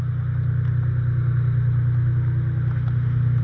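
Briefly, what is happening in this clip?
A fire engine's diesel engine runs steadily at pumping speed, with a strong, even low hum.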